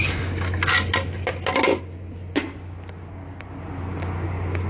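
A steady low hum, with a quick run of sharp clicks and cracks about a second in and one more click shortly after.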